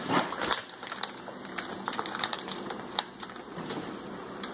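Irregular light ticks and crackles from raw bacon strips being laid on an electric griddle and starting to fry, with one sharper tick about three seconds in.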